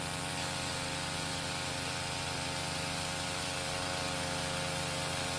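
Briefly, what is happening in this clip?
Small gasoline engine of a portable water pump running steadily, pumping creek water through a hose around the work site.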